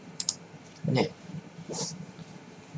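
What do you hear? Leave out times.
A few short, sharp clicks and two brief soft hisses.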